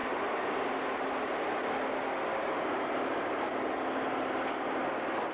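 Hydraulic crawler excavator working in demolition: its diesel engine and hydraulics run under load amid a dense, steady clatter of rubble, with a few sharper knocks near the end as debris comes down.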